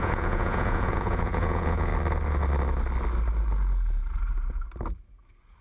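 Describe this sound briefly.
Two-stroke kart engine running at low revs as the kart rolls slowly, its pitch sinking steadily.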